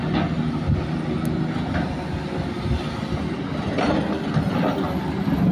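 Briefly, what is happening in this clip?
Diesel engines of a Hitachi excavator and dump trucks running.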